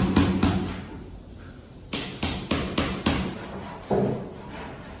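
Hammer striking a chisel to chip the top of a concrete wall, sharp metal blows about three a second. The blows come in two runs with a pause of about a second between them, then a single duller knock about four seconds in.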